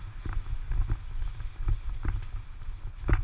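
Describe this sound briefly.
Wind rumbling on the microphone of a bicycle-borne camera riding over a rough dirt road, with a steady run of irregular knocks and rattles as the bike and camera jolt over the bumps.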